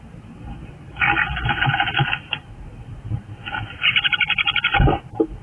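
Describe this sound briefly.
A bird scratching and shuffling nest material inside a nest box, in two faint scratchy bouts.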